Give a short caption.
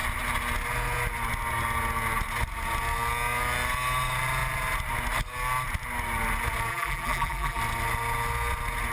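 Yamaha TZ250 two-stroke twin engine of a 250 gearbox superkart at race speed, heard onboard.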